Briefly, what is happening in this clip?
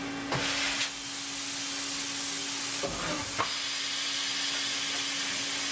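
A Haas VF-3SS machining centre running, with a steady hiss and a steady hum.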